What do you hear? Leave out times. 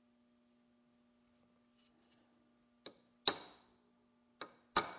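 Hammer blows on a center punch held to small metal brackets in a bench vise.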